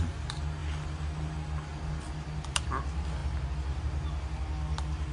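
Hyacinth macaw's beak clicking and tapping: a few sharp isolated clicks, the loudest about two and a half seconds in, over a steady low hum.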